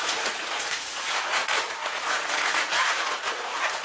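Inflated latex modelling balloons rubbing against each other as a balloon monkey is wrapped onto a balloon palm trunk: irregular crackly scrapes, the loudest about three seconds in.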